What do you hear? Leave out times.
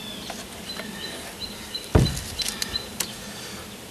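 Handling sounds of scooping and spreading thickened epoxy with a putty knife inside a fiberglass boat hull.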